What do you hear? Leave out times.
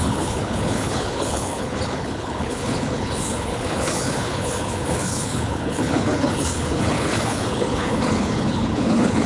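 Double-stack intermodal freight train's well cars rolling past fast and close: a steady loud rush of steel wheels on the rails with irregular clattering clicks.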